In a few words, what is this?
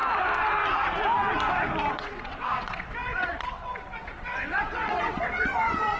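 cheering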